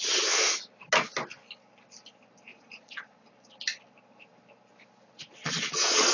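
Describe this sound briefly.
A person slurping noodles.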